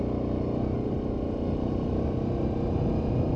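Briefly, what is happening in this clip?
ATV's single-cylinder engine running steadily while riding along a dirt trail.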